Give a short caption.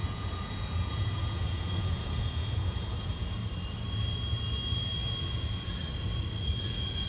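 Intermodal freight train with auto rack cars rolling by: a steady rumble of wheels on rail under a high, sustained wheel squeal.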